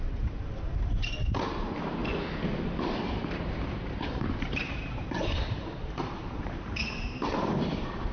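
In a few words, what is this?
tennis ball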